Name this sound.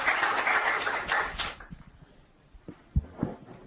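applause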